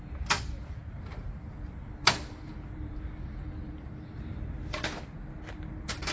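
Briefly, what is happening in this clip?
Sharp clicks and knocks at irregular spacing, about a dozen, over a steady low rumble.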